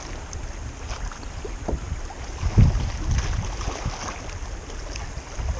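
Wind rumbling on the microphone, with small water slaps against a kayak hull. A louder low thump comes about two and a half seconds in.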